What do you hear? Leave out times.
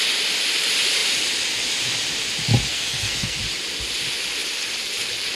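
Surf washing onto a sandy beach.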